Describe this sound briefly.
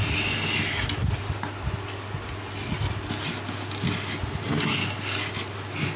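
Small home-made wooden hand plane worked on a wooden board: two short scraping strokes.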